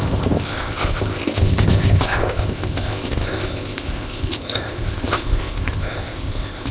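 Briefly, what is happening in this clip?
Specialized Stumpjumper mountain bike rolling over a rocky gravel trail: knobby tyres crunching on stones and the bike rattling in frequent small clicks and knocks, under a steady rumble of wind noise on the microphone.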